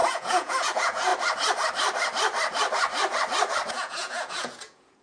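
Handsaw cutting through a plywood board in quick, even strokes, about seven a second, stopping abruptly about five seconds in as the cut is finished.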